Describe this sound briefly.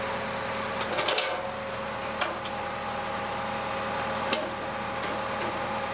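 Tractor engine running steadily, powering the hydraulics of a tractor-mounted Foster D2 backhoe as its boom and bucket are worked, with a steady whine over the engine.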